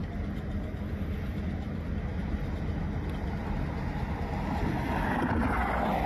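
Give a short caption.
Diesel freight locomotives approaching slowly, their engines giving a steady low rumble.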